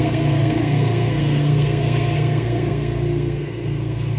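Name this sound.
engine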